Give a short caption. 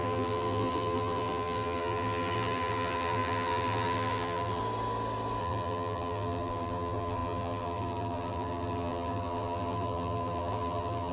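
Electric cart running with its air blower, blowing over tomato plants to shake the flowers for pollination. A steady hum with a thin whine runs throughout.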